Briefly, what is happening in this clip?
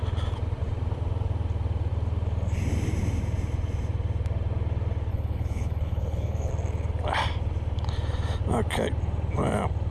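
Motorcycle engine idling steadily while the bike stands at the roadside.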